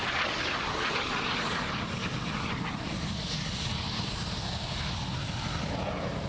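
North American F-86A Sabre's General Electric J47 turbojet roaring as the jet passes overhead and pulls up into a steep climb. The roar is loud and steady throughout, with a heavy low rumble.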